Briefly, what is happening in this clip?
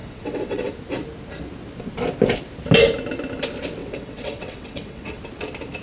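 Small metal clicks and clinks of engine parts being handled inside a Tecumseh HSK70's aluminium crankcase as the connecting rod cap is fitted back onto the crankshaft.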